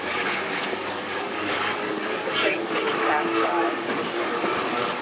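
Connecticut open-air electric trolley car rolling along the track, heard from aboard: steady running noise of wheels on rail with frequent clicks and knocks from the rail joints.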